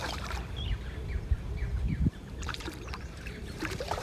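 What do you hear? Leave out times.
Water splashing and sloshing in irregular bursts, over a steady low rumble.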